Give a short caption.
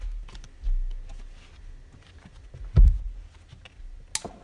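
Scattered clicks and knocks of a person moving about and handling things.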